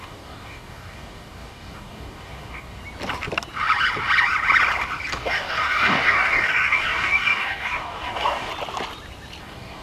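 A small hooked bass being reeled in to a kayak, splashing at the surface. The splashing and reeling start about three seconds in and die down near the end.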